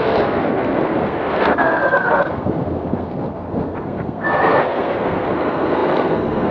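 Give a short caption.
Wind buffeting the microphone of a paraglider pilot's camera in flight, a steady rushing noise.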